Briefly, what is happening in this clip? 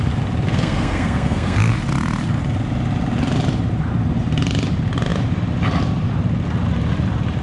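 A crowd of dirt bike and ATV engines idling and revving under a steady low rumble.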